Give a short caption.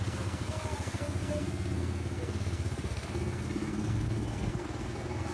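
A motorcycle engine running steadily at low speed, with distant voices now and then.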